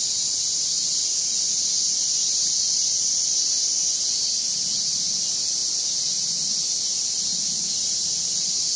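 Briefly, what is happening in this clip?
Steady, high-pitched chorus of insects, unbroken and unchanging.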